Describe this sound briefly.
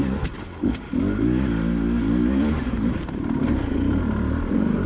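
Enduro dirt bike engine being ridden, its revs rising and falling over and over as the throttle is worked.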